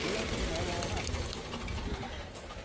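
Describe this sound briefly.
Wind buffeting the microphone as a steady low rumble.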